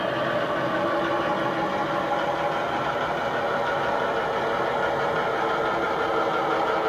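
DCC sound decoder playing a Class 29 diesel engine sound file through a model locomotive's small speaker: a steady running engine drone with a turbo whistle over it as the model moves along.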